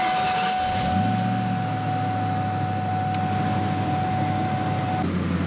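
2003 Ford Mustang SVT Cobra's supercharged 4.6-litre V8 started with the key: a click, about a second of cranking, then it catches and settles into a steady idle. A thin steady whine runs over it until about five seconds in, and a car horn blast starts right at the end.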